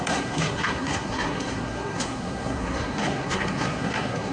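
Light metallic clicks at irregular intervals as the bolts of a truck-deck rail clamp are tightened with a wrench: a cluster in the first second or so, a few more later, over a faint steady hum.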